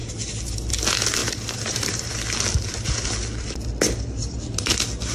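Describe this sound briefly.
Blocks of reformed gym chalk being crunched and broken apart by hand and crumbling into loose chalk powder.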